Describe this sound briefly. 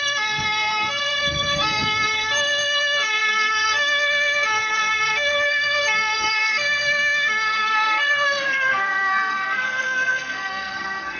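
German two-tone emergency-vehicle horn (Folgetonhorn) on a physician's response car, sounding its alternating high-low "tatü-tata" pattern continuously.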